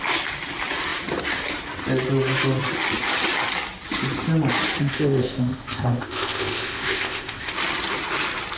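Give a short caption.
Packaging being handled while a soundbar is packed back into its box: continuous irregular rustling with many small clicks and scrapes.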